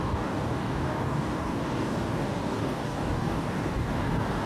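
Steady rushing noise with a gusty low rumble: wind buffeting the microphone outdoors.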